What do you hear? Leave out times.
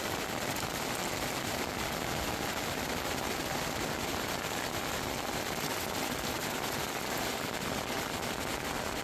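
Heavy rain falling steadily onto a camping tarp overhead and onto waterlogged ground.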